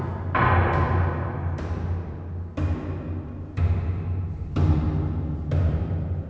Fort Cautley - Fort Cautley, June 2012
Auckland, New Zealand, 12 June